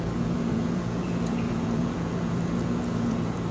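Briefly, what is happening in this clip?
Steady low machine hum with a light hiss, with a few faint clicks and scrapes of a spoon spreading masala over fish on a pan.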